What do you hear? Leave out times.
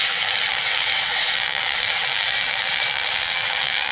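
Sound-equipped HO scale Baldwin Centipede diesel locomotive models running, their onboard speakers giving a steady, hissy diesel engine rumble.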